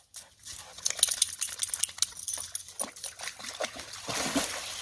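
A dog wading into shallow water, splashing and sloshing with each step; the splashing starts about half a second in and grows louder.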